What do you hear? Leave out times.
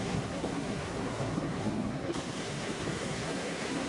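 Ocean surf: heavy waves breaking and rushing as a continuous wash of noise, with wind buffeting the microphone.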